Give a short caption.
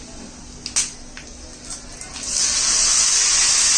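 Hot oil tempering of mustard seeds, curry leaves, urad dal and dried red chillies. A few scattered pops sound while the pan is swirled.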